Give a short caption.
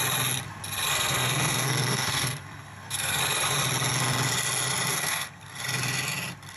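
Metal turning tool cutting a spinning wooden spindle on a lathe.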